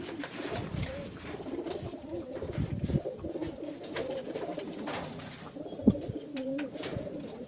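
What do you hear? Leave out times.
A flock of domestic pigeons cooing together, many overlapping low calls with no break. A few sharp knocks cut through.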